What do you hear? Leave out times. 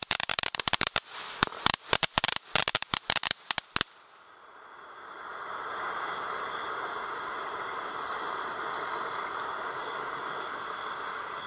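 Ground firework fountain burning.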